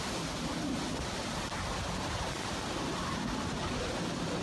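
Hurricane-force wind and driving rain, a steady, even rush.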